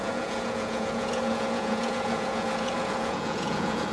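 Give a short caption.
Plastic recycling extruder and strand pelletizer running: a steady motor hum with machinery noise.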